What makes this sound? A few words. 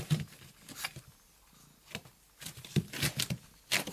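sliding door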